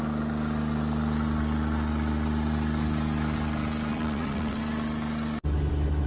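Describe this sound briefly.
John Deere 5210 tractor engine running hard under heavy load, pulling against another tractor on a tow rope in a tug-of-war while its rear tyres spin. The engine note holds steady.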